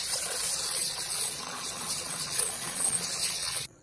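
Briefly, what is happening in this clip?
Kitchen tap running into a glass bowl of raw chicken pieces while they are rubbed and rinsed by hand, with steady rushing and splashing.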